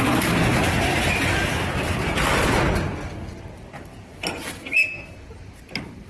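Garage door closing: a loud, noisy run of about three seconds, then several sharp clicks and knocks, the loudest about five seconds in.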